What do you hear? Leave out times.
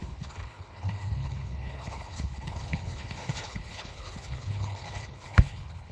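Fireworks display.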